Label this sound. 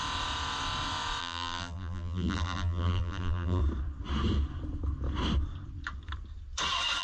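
boat engine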